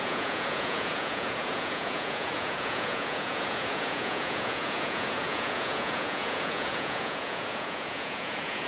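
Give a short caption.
River rapids rushing through rocky chutes.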